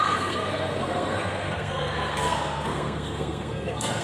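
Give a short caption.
Badminton play: rackets striking the shuttlecock with sharp cracks and shoes on the wooden court floor, over indistinct chatter and calls from people around the hall.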